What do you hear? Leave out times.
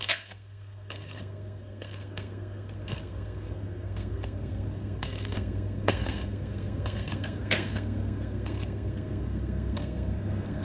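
Repeated sharp metal clinks and taps at irregular intervals over a steady low electrical hum.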